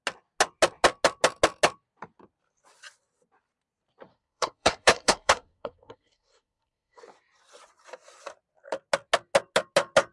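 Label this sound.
lead dresser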